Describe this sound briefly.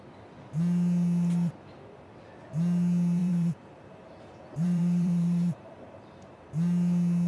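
Mobile phone signalling an incoming call.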